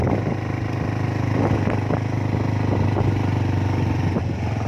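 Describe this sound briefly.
Motor scooter engine running steadily while riding along a wet road, with a few sharp knocks.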